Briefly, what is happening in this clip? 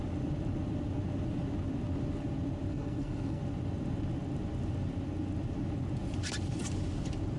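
Car driving on a road: steady engine and tyre rumble, in several clips that cut abruptly from one to the next.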